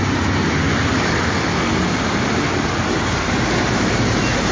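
Steady street traffic noise: an even rumble and hiss of passing motor vehicles, with no distinct events.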